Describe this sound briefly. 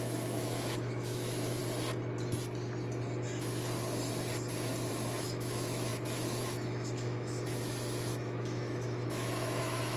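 Airbrush spraying paint onto a hard-bodied fishing lure in on-and-off bursts of hissing air, over a steady low hum.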